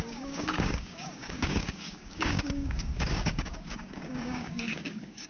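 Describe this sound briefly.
Footsteps crunching in snow at a steady walking pace, a short sharp crunch with each step.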